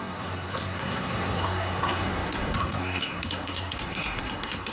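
A stainless spoon and wooden pestle clinking and knocking against a clay mortar as som tum is tossed and mixed. The sound is a quick run of light clicks and clinks through the second half, over a low steady hum.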